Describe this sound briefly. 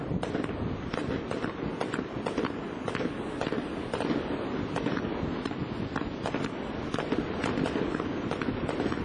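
Fireworks display: a dense, continuous run of bangs and crackles from shells and comets bursting.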